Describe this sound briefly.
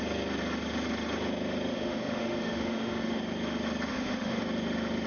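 Mini metal lathe running steadily with an end mill in its chuck, milling an aluminium round bar held in a milling attachment on the cross slide.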